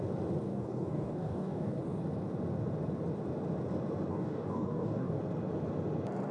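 Jet airliner's engine and air noise heard inside the cabin, a loud steady rush while the plane is airborne at low altitude. A steady low hum joins about six seconds in.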